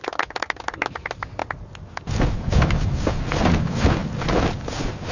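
A group of people clapping, quick scattered claps that stop about two seconds in. A low steady rumble with soft thuds about twice a second then takes over.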